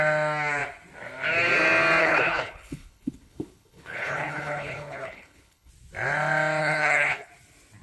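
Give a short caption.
Ewes and lambs bleating in a barn pen, many overlapping calls one after another, each with a wavering quaver, broken only by a few short lulls.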